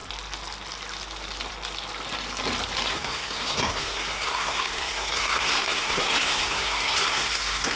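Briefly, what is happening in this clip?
Chilli chicken sauce with onions and bell peppers sizzling in a nonstick frying pan while a wooden spatula stirs it.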